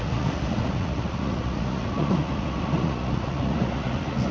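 Keihan Main Line electric commuter train running, heard from inside the carriage: a steady rumble of wheels on track, strongest in the lows.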